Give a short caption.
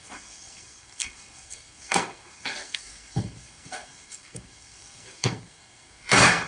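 Irregular knocks and thumps on a wooden worktable as a rabbit carcass is handled and cut with a knife.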